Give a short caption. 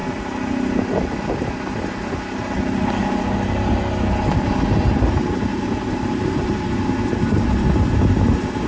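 A boat's engine running steadily while under way.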